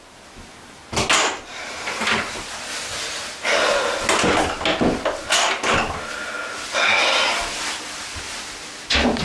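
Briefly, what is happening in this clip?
Irregular knocks and clunks of a wooden interior door being handled, opened and shut.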